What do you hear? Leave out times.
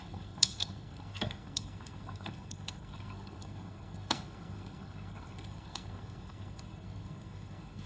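Metal tongs clicking and scraping against the inner pot of a Ninja Foodi as pork trotters are turned in soy sauce.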